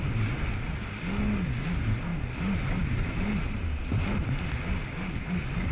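Rescue jet ski's engine running through choppy surf, its pitch rising and falling about twice a second as the throttle and the hull work over the waves, under a wash of spray, water and wind on the microphone. One brief knock a little after three and a half seconds in.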